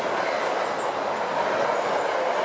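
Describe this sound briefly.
Freight train of empty double-deck car-carrier wagons rolling past at speed: a loud, steady rolling noise of wheels and wagons.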